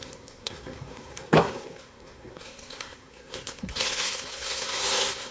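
Clear plastic bag crinkling and rustling as a handheld radio scanner is unwrapped from it, with one sharp tap about a second in and denser, steadier crinkling near the end.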